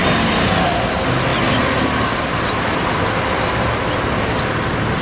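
Steady city traffic noise, a dense rush of road vehicles with a few faint bird chirps, cutting off suddenly near the end.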